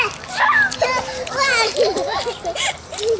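Small children's high-pitched voices, babbling and squealing.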